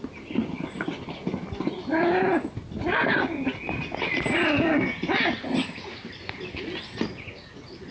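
Schipperke puppies giving short, pitched yips and whines as they play, in two clusters in the middle, with scattered clicks and knocks from paws and steel food bowls on a wooden deck.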